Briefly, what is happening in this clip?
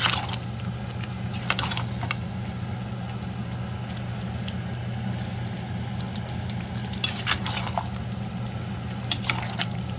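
A utensil stirring in a cooking pot, clinking against the pan about fifteen times at irregular intervals, over a steady low hum.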